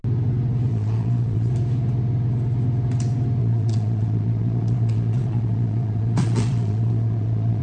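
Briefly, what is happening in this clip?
Steady low hum with a faint steady higher tone over it, and scattered light taps and clicks of vegetables being handled on a plastic cutting board.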